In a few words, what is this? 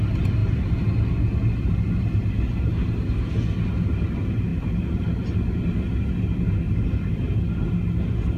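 freight train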